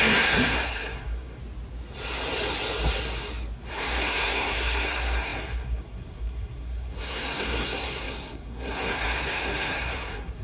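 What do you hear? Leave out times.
A woman breathing slowly and deeply, faint: about five breaths, each a short soft inhale followed almost at once by a longer exhale.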